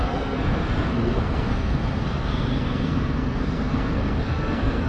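Motorcycle engine running steadily at low speed, mixed with a constant low rumble of wind and road noise.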